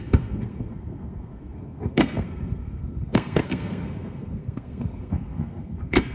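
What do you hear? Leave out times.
Fireworks display: aerial shells bursting in sharp bangs, about twenty of them at irregular intervals, over a continuous low rumble.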